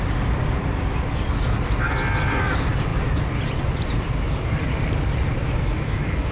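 A crow caws once, about two seconds in, over a faint low rumble from the passing freight train. A fainter bird call follows near the end.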